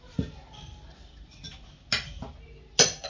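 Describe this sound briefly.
Ceramic plates and small serving dishes clinking as they are set down on a table, with four sharp clinks.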